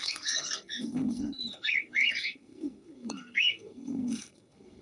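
Pigeon cooing: several short, low coos with higher chirping calls between them.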